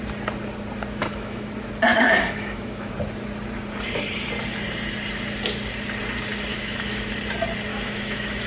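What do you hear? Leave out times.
Handling clicks and a brief knock.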